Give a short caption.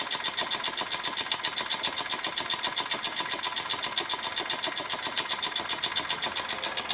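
Homemade air compressor running: a washing machine motor belt-driving a converted two-stroke trimmer engine cylinder as the pump.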